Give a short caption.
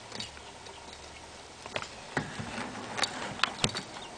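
Two-day-old quail chicks pecking feed from a hard dish.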